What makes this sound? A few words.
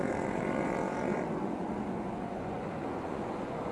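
motorcycle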